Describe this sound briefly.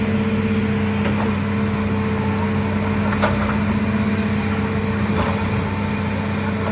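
Hitachi crawler excavator's diesel engine running steadily at a low, even hum, with a few short knocks scattered through it.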